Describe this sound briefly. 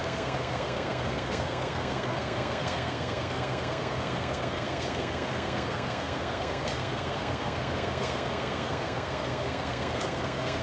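Vintage farm tractor engines idling together in a steady low drone, with faint scattered ticks over it.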